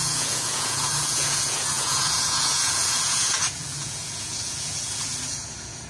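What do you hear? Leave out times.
Oxy-fuel gas torch flame hissing loudly as it heats the steel of a van chassis.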